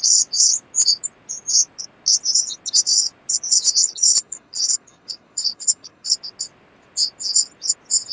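A remote participant's voice coming through a video call badly garbled. It is heard only as high-pitched chirps and hiss in short, irregular bursts with dead-silent gaps, and none of the normal body of a voice.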